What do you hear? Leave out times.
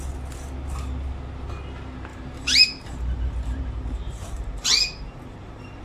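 Caged canaries hopping and fluttering.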